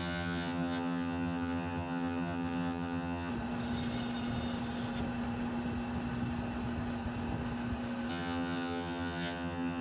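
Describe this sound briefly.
Electric meat bandsaw running with a steady hum while its blade cuts through a goat carcass.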